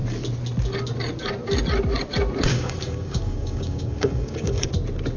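Steel anti-rattle spring clip being pried and worked off a Volvo V70 brake caliper with pliers: scattered light metal clicks and scrapes, with one sharp click a little before the middle.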